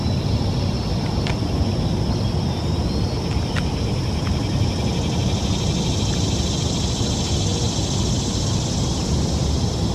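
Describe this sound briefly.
Outdoor ambience.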